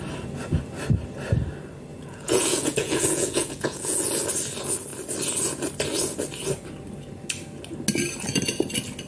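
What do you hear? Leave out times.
Eating instant noodles: a fork and spoon clinking and scraping against a bowl, with repeated short slurps of noodles and broth.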